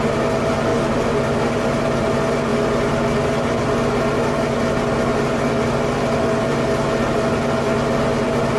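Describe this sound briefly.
Light-and-fan combination unit running steadily.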